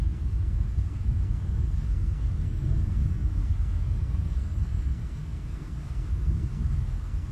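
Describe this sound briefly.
MBTA commuter train running, heard from inside the passenger coach as a steady low rumble.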